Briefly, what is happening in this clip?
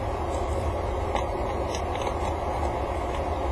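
Scattered small clicks of gravel pebbles as a peregrine falcon picks at and moves over the gravel floor of its nest box.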